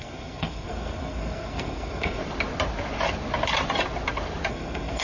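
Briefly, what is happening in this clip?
Plastic parts of a 1:24 scale model truck cab being handled and fitted together by hand: irregular small clicks and taps of plastic, a few of them sharper.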